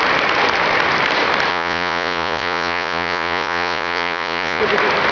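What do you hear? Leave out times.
An audience applauding steadily and at length, many hands clapping at once in a dense, even patter, as a welcome for a speaker who has just been introduced.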